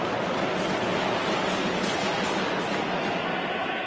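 Steady crowd noise in an ice hockey arena, an even rush with no single voice standing out.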